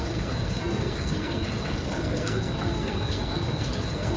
soundscapes of the rainy season in Lusaka...